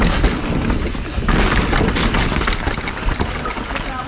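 Norco Sight mountain bike rolling down a dirt trail: tyre noise over dirt and roots with irregular small knocks and rattles from the bike, over a steady wind rumble on the microphone.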